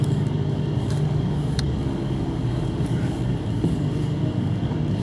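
Steady low mechanical hum under the hood, with a few light clicks as a test-light probe is worked into the back of a wiring connector.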